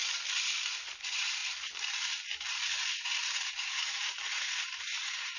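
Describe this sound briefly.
Plastic piping bags crinkling as they are handled.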